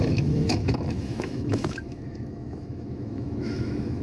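Low, steady road and engine rumble of a moving car heard from inside the cabin, with a few brief clicks in the first two seconds; the rumble eases slightly about two seconds in.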